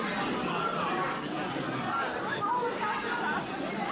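A crowd of people talking at once: many overlapping conversations in a busy room.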